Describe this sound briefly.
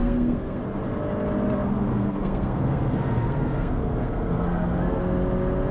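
Mini Cooper S R56's turbocharged 1.6-litre four-cylinder engine heard from inside the cabin, driven hard on track, with road and wind noise.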